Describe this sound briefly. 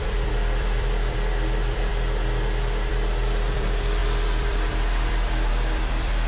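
A steady low machine hum over a faint hiss, unchanging throughout.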